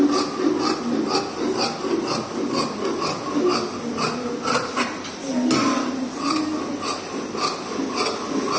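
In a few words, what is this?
scissors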